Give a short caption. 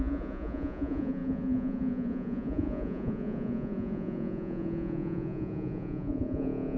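Kawasaki Ninja 400's parallel-twin engine under way.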